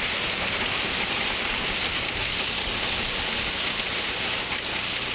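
Combine harvester's corn head working through standing dry corn: a steady, dense rattling hiss of stalks and ears being gathered and snapped, with the machine's low running rumble beneath.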